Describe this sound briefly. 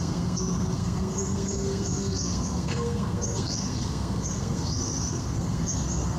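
Background birdsong: many short, quick chirps that fall in pitch, scattered throughout, over a steady low rumble.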